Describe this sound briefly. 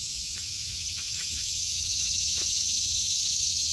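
Chorus of cicadas.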